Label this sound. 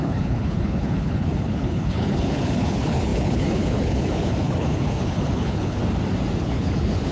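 ocean surf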